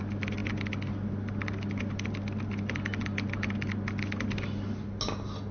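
Rapid keyboard-typing clicks in quick runs over a steady low hum, then one sharp clink of a metal spoon on a ceramic plate about five seconds in.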